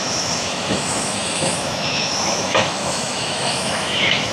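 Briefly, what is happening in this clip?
Dry leaves and twigs crackling and brush rustling as a person crouches and moves slowly through forest undergrowth, in irregular bursts with a few sharper snaps. High chirping calls sound in the background.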